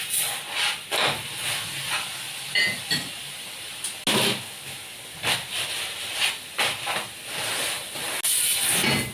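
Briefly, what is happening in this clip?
A metal spoon scraping and knocking against a flat pan as oil is spread over a chapati and the chapati is turned, with faint sizzling of hot oil. The knocks come irregularly.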